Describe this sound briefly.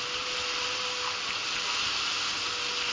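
Small boat's outboard motor running fast through choppy sea under a steady rushing hiss of wake spray and wind, with the motor's faint tone underneath.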